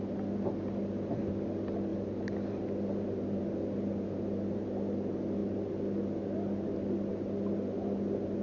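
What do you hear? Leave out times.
Electric trolling motor running with a steady hum as the boat moves slowly along the docks.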